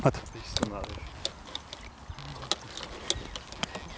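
Golf clubs in a carry bag clinking together as the bag is carried, a string of light, irregular metallic clicks, with a couple of short spoken words near the start.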